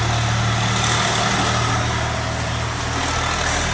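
A steady low mechanical hum, like an engine running, over an even background hiss with no distinct strokes or impacts.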